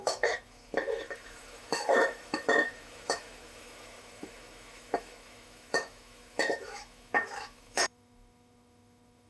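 Metal spoon scraping and knocking against a wok as thick roasted chili paste is scooped out into a bowl: a dozen or so short, sharp scrapes and clinks, the loudest about seven and a half seconds in.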